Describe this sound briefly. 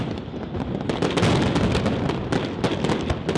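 Fireworks display at full pace.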